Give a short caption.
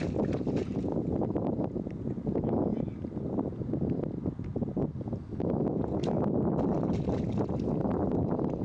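Heavy wind rumbling on the microphone, with water sloshing as a person wades through shallow tidal water in chest waders.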